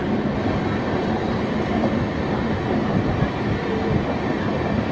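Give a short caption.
Suburban electric multiple unit local train accelerating, heard from on board.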